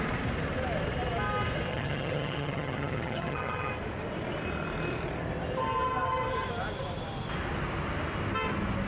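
Busy street traffic with vehicle horns honking briefly several times over a steady bed of engine noise and voices.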